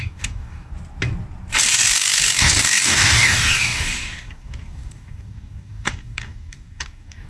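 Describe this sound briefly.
Corded electric impact wrench loosening the lug nuts on a van's wheel. It fires in a few short bursts.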